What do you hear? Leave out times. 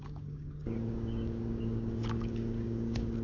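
Light clicks over a soft hiss.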